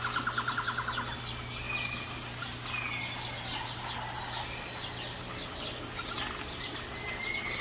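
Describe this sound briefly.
Wild birds chirping and calling, with a few rapid trills, over a steady high insect drone that pulses at an even rhythm.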